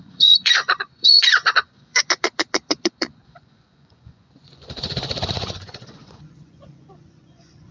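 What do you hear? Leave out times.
Grey francolin (teetar) calling loudly.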